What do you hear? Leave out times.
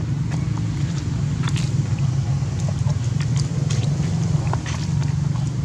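Scattered short clicks and crackles of dry leaf litter as macaques move about on the ground, over a steady low rumble.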